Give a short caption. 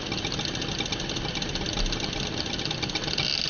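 Small two-stroke moped engines idling together in a queue, a steady rattling chatter.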